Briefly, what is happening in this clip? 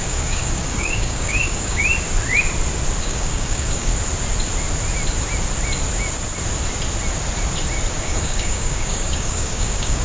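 Outdoor ambience: a steady high-pitched insect drone.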